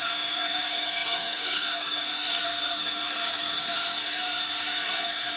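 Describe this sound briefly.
Band saw running steadily while its blade cuts a curve through a pallet-wood board: a constant motor whir with a hiss of sawing.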